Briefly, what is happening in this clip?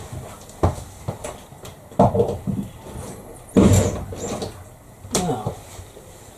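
Scattered knocks and clatter of hand work at a window frame while a roller-blind bracket is fitted.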